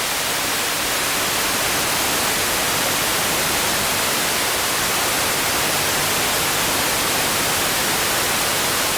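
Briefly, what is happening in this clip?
Steady loud hiss of radio static on the analog FPV video link's audio channel, with a faint low hum underneath. The signal is weak at long range.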